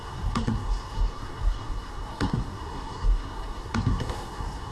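Computer mouse clicking, faint: three distinct clicks a second or two apart, with a few softer ones between.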